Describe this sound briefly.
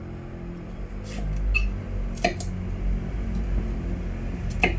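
A kitchen knife cutting bell peppers on a wooden cutting board: irregular, sharp knocks as the blade meets the board, about a dozen, over a low steady hum.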